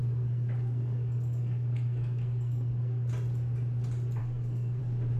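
A handful of computer mouse clicks, scattered and irregular, over a steady low electrical hum.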